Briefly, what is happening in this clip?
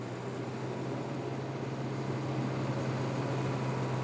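Engine of a box-body camper truck running steadily as it drives away over rough ground: a low, even drone with a noisy hiss over it.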